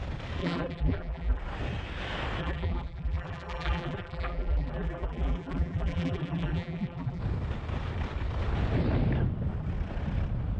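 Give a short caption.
Wind rushing over the camera microphone during a fast downhill ski run.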